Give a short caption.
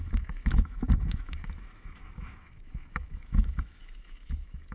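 Mountain bike ridden over a dirt pump track, heard from a helmet-mounted camera: a low rumble of tyres on dirt and moving air, with frequent knocks and rattles from the bike over the bumps.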